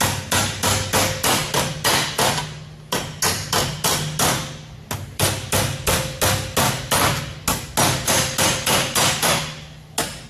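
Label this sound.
hammer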